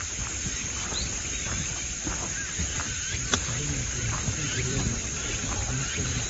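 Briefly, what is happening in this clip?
Insects chirring in a steady, even high-pitched chorus.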